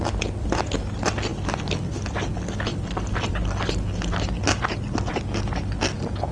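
Close-miked chewing of a mouthful of sushi roll: irregular wet clicks and crackles of the mouth and food as it is chewed with the mouth closed.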